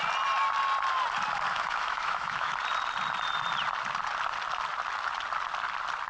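Audience applauding, building over the first second and then slowly tapering.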